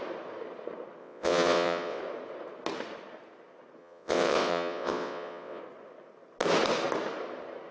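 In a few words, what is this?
fireworks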